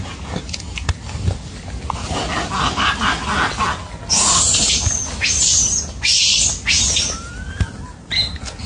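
Macaques calling: a quick run of short pitched calls, then several loud, harsh screeching bursts, and a short rising call near the end.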